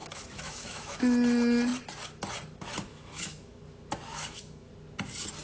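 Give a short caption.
Wire whisk clicking and scraping against a stainless steel mixing bowl as batter is whisked.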